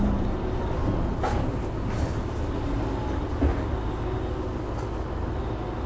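Isuzu Erga Hybrid city bus heard from inside the passenger cabin: a steady low rumble from its diesel-hybrid drivetrain and the running gear, with two sharp clicks or rattles about one and a half and three and a half seconds in.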